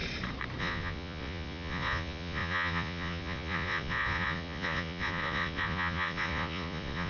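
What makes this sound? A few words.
camera handling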